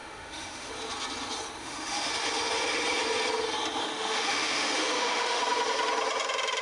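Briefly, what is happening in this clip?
Hollowing tool cutting into a spinning Alumilite cast-resin globe on a lathe: a dense scraping cut over the lathe's steady hum.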